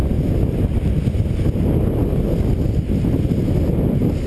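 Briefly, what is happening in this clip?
Strong wind buffeting an action camera's microphone: a loud, steady low rumble that rises and falls in gusts, easing briefly a couple of times.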